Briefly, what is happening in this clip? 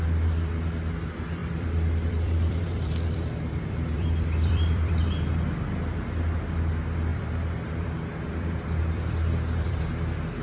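Electric box fan running with a steady low hum and a rush of air, swelling and easing a little. Packaging is handled over it, with occasional rustles and clicks.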